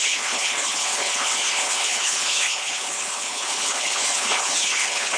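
CIG Weld Easy Cut 35 air plasma cutter torch cutting through 1 mm steel plate: a steady, loud hiss of the plasma arc and its air jet.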